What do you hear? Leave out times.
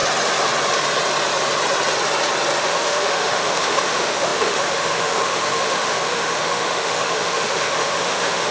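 Tractor engine running steadily as it pulls a puddling harrow through a flooded rice paddy, slowly fading as the tractor moves away.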